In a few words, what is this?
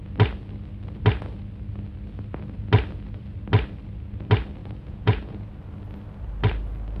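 knocking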